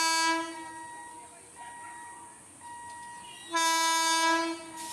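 An Indian Railways electric locomotive sounds its horn as it approaches: two blasts of about a second each, one at the start and the second almost four seconds later.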